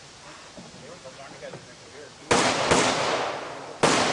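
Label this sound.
rifle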